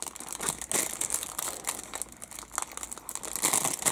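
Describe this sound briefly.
Thin clear plastic bag crinkling as it is handled.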